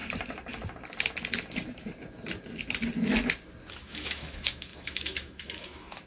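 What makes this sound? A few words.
clicking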